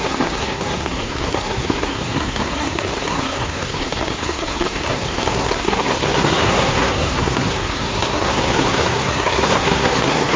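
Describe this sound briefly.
Heavy rain falling steadily on wet paving and puddles, an even hiss of drops.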